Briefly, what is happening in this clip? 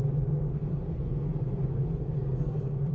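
Steady wind rumble on a bicycle-mounted action camera's microphone, mixed with road-bike tyres humming on asphalt, at about 24 mph.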